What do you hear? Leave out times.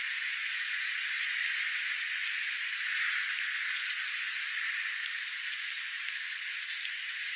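Small seed-eating birds, sparrows and dark-eyed juncos, foraging on scattered seed on gravel: many light, irregular clicks and ticks of beaks pecking and cracking seed.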